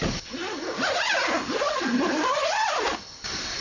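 Zipper on a rooftop tent's fabric door being pulled in a long run of rasping strokes that rise and fall in pitch, stopping abruptly about three seconds in. A single knock comes just after the start.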